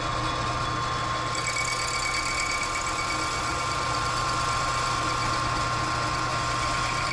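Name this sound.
lathe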